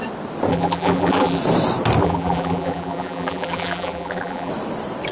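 Kimchi-jjim broth slurped from a spoon in a few quick noisy sips between about a half and two and a half seconds in, with a single knock partway through.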